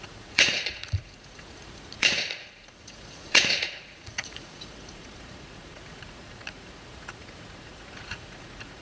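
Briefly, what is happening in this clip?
Five gunshots, each a sharp crack with a short echo.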